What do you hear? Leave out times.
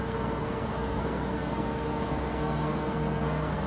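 Engine of a 1998 Volvo Neobus 405GZ articulated city bus, heard from inside the cabin as the bus drives: a steady drone with a humming tone whose low rumble swells and eases with load.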